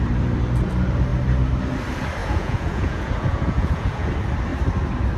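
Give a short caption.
A Gold Coast G:link light-rail tram, a Bombardier Flexity 2, pulling away from the stop and gliding past.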